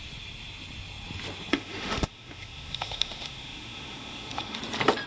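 Cardboard box rustling and scraping as a young Schnauzer puppy paws and climbs at it, with scattered light clicks and two louder scrapes, about one and a half seconds in and about four and a half seconds in.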